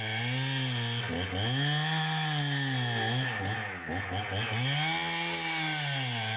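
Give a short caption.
Husqvarna 61 two-stroke chainsaw at full throttle, ripping lengthwise along a log to cut a plank. The engine pitch dips and recovers again and again as the chain bogs in the cut.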